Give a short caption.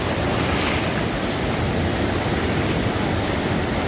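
Steady rushing of a fast river running through rapids, with wind gusting on the microphone.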